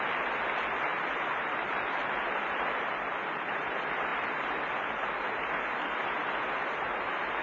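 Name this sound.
audience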